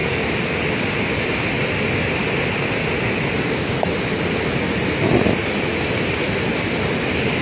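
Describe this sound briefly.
Floodwater from a burst dam rushing and surging in a muddy torrent, a steady loud rush of water.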